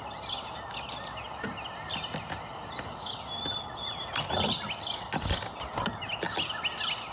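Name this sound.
songbird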